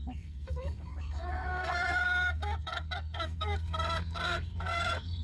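White domestic duck quacking at close range, faint at first, then a loud long call about one and a half seconds in followed by a quick run of short quacks, about three a second.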